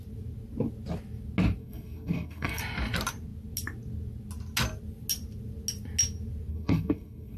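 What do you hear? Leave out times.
Painting supplies handled on a table: scattered light clicks and taps.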